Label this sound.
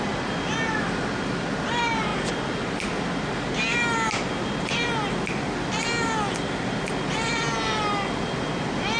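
cat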